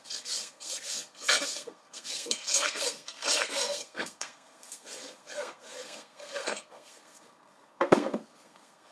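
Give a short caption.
Farrier's rasp filing a horse's hoof wall over a newly fitted shoe.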